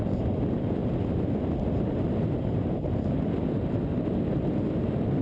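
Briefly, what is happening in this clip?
Wind buffeting the microphone at descending speed.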